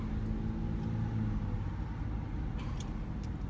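Steady low rumble inside a car's cabin, with a few faint clicks about two and a half seconds in.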